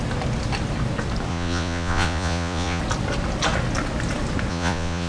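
Dog chewing and gnawing on a frozen raw turkey steak, with irregular crunching clicks, the sharpest about two and three and a half seconds in.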